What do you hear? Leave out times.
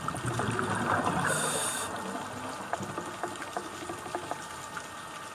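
Underwater sound of a scuba diver's regulator.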